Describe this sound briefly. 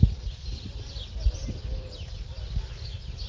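Goldfinch chirping and twittering in short high notes scattered through, over a steady low rumble.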